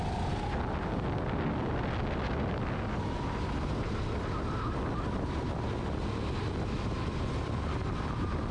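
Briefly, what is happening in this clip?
Rental racing kart's engine running at race speed, heard from onboard with wind rushing over the microphone.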